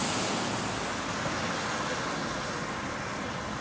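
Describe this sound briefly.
Road traffic on a wet street.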